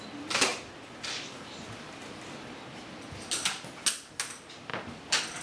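Pupils handling things at their desks in a quiet classroom: scattered short clicks, taps and rustles, with a quick cluster of them in the middle.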